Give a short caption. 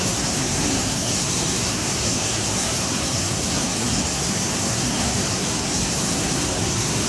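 Man-made waterfall, water pouring over a stone dam wall into a churning pool below: a loud, steady rush.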